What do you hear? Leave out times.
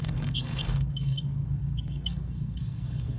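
Baby chicks peeping.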